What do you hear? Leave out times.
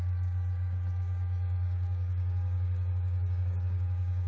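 Steady low hum of a laptop's cooling fan picked up by the laptop's built-in microphone, with faint thin whining tones above it.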